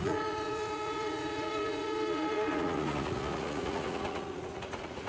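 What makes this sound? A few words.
train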